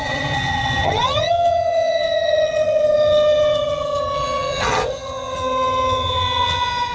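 Fire engine siren wailing over the truck's engine rumble: its pitch sweeps up quickly about a second in, then slowly falls. A brief sharp burst cuts in around five seconds in.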